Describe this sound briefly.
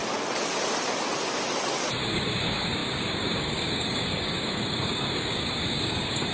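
Fast mountain river rushing over rocks in white-water rapids.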